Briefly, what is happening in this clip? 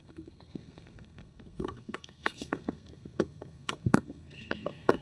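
Half-inch flexible polyethylene sprinkler pipe being twisted and pushed onto a barbed plastic fitting: a run of small clicks and creaks.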